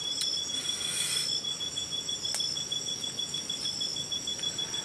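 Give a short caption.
Night insects, crickets among them, calling steadily: a fast, high pulsing trill and continuous high-pitched buzzing over a soft hiss, with a few faint clicks.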